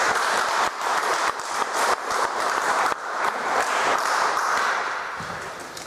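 Audience applauding, many people clapping at once, the applause fading away near the end.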